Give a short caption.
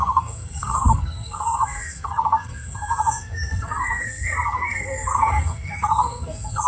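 Birds calling.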